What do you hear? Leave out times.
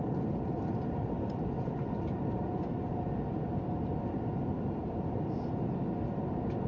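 Inside the passenger cabin of a Nagano Shinkansen train under way: a steady, loud running rumble with a constant hum, and a few faint ticks.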